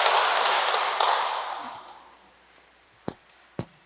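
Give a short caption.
A small audience applauding.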